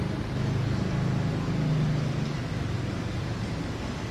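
Diesel engine of a CC206-class diesel-electric locomotive running with a steady low drone, swelling slightly about two seconds in.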